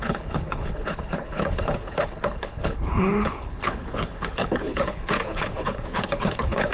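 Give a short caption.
Draw knife shaving a hazel pole clamped in a shave horse: repeated scraping strokes of the blade through the wood, full of sharp crackling clicks. A few low thuds come in between.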